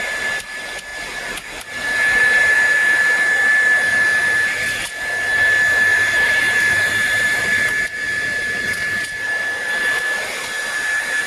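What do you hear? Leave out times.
A handheld hair dryer blowing on its cold setting, a steady rush of air with a motor whine.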